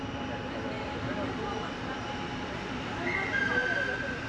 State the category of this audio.
Sound effects > Vehicles